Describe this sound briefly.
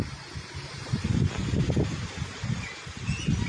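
Strong, gusty cyclone wind.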